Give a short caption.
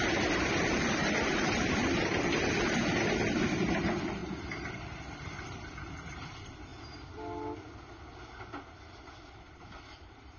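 Sri Lanka Railways Class M2 diesel-electric locomotive and its express train passing: a steady low diesel drone that grows louder as it approaches.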